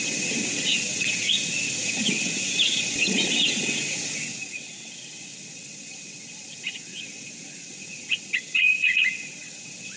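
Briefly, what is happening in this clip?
Wild birds chirping and calling in scattered short phrases, the morning chorus of open bush.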